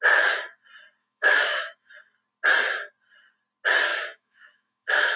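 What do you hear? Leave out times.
A woman doing dog breath (lion breath) pranayama with her tongue stretched out.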